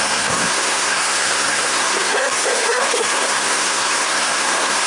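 Steady rush of running water. A few faint short calls come through it near the middle.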